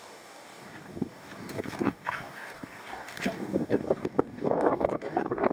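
A faint steady river hiss, then from about half a second in, sea kayak paddle strokes splashing and dripping irregularly, with wind buffeting the microphone.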